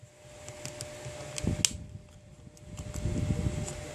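A smartphone's frame being pried off with a pry tool: small clicks as its clips let go, one sharp click just under two seconds in, and low rubbing noise from the phone being handled.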